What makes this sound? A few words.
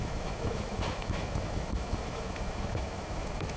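clicks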